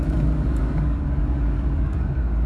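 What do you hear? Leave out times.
1999 Ford Explorer's engine and drivetrain running under way, a steady low drone heard from inside the cabin, with road noise.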